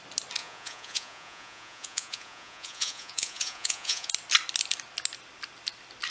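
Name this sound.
reamer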